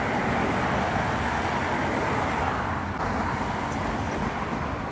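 Road traffic noise in a town street: a steady rush of car engines and tyres on the road.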